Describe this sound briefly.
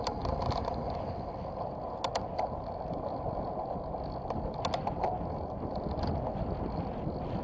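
Steady rumble and rattle of tyres rolling down a gravel dirt track, picked up by a camera mounted on the vehicle.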